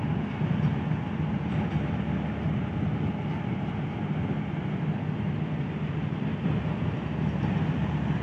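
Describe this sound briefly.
Pakistan Railways AGE-30 diesel-electric locomotive running with a passenger train rolling along the track: a steady deep engine rumble mixed with wheel and rail noise.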